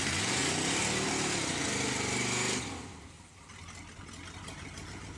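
4x4 pickup truck's engine revving up and falling back as it drives through muddy water, with a heavy rush of splashing. About three seconds in, the splashing stops suddenly as the truck climbs out onto the bank, and the engine drops to a quieter, steadier running.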